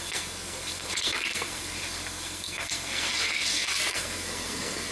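Clicks and small knocks as a wakizashi's hilt fittings and scabbard are handled, then the blade sliding out of its scabbard with a rasping hiss for about a second, ending in a click.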